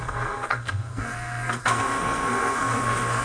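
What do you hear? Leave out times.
A small motorized machine whirring in short runs that start and stop, with a few clicks between them, over a steady low hum.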